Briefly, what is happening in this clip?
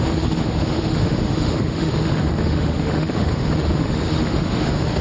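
DJI F550 hexacopter's six brushless motors and propellers running in flight, heard from the camera on board as a loud, steady hum, with wind buffeting the microphone.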